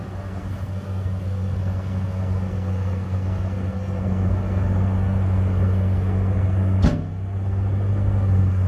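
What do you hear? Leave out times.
Komatsu D53P crawler bulldozer's diesel engine running steadily as it works.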